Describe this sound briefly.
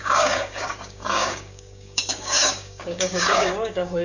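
Metal spatula clinking and scraping against a metal kadai while stirring fish curry in its thin gravy.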